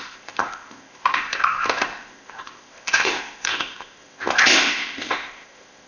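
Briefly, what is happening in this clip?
Sneakers stomping on and crushing a small plastic-and-metal toy truck.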